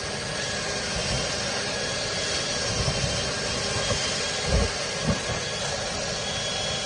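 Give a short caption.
Steady drone of dryer-vent cleaning equipment running, air driving packed lint out of a clogged dryer duct.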